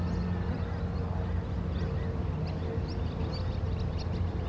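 Outdoor field ambience: a steady low hum with many short, high chirps scattered throughout.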